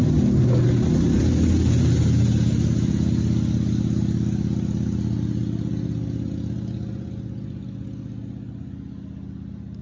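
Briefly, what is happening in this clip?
A road vehicle with an engine passing on the highway bridge overhead.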